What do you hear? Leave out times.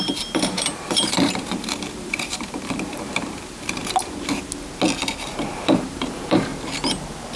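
Irregular light clicks, drips and small splashes as a steel hatchet head is dipped into and lifted out of a tube of acid etchant.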